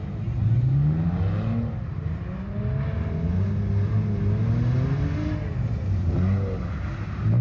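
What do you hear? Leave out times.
Car engines revving hard again and again.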